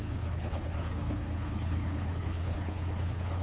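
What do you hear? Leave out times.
UTB 445 tractor's four-cylinder diesel engine idling steadily.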